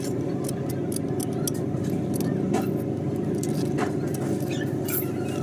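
Light clicks and scrapes of CPVC pipe and fittings being handled, with a blade worked against a pipe end, over a steady low background rumble.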